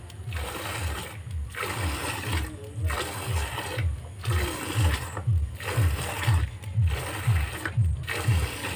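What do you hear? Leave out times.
Cow being milked by hand.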